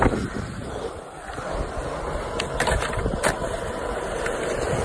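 Skateboard wheels rolling over concrete: a steady rumble, with a few sharp clicks from the board around the middle.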